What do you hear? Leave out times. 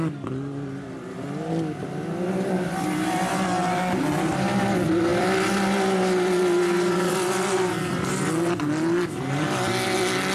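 Race UTV engines running hard at high revs as the cars slide through dirt turns, the pitch dipping and rising with the throttle.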